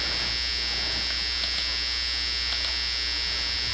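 Steady mains hum and hiss from the recording setup, with a few faint computer mouse clicks.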